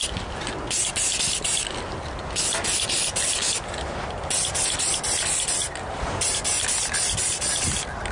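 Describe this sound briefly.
Aerosol spray paint can hissing in many short bursts.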